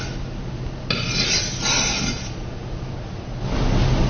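Steel wakizashi blade scraping along a wet high-grit whetstone as it is sharpened: a rasping stroke ending just at the start, then another long stroke a little over a second in, lasting about a second and a half.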